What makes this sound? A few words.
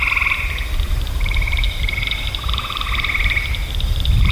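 frog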